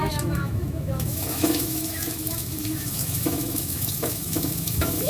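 Pieces of flour-and-sago dough dropped into hot oil in a wok, the oil starting to sizzle about a second in and going on steadily, with a metal spatula stirring and knocking against the pan a few times.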